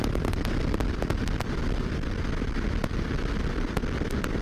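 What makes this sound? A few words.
motorcycle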